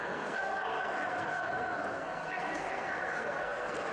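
Voices calling out in a large hall, with a few drawn-out high-pitched calls over a background murmur.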